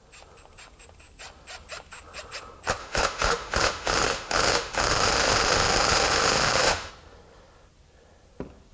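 A Milwaukee M12 Fuel cordless power tool drives down a valve spring compressor bolted over an LS cylinder head, compressing a valve spring. It starts as a string of short trigger pulses that grow louder, then runs steadily for about two seconds before stopping. A small click follows near the end.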